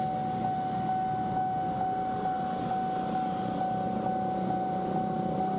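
Railway level-crossing warning alarm sounding a steady high tone with a light pulse about twice a second while the barrier is down, over the engine noise of waiting traffic.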